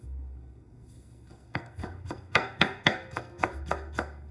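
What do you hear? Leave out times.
Kitchen knife chopping pickled red turnip on a wooden cutting board.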